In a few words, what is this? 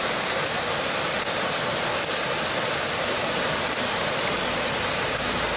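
river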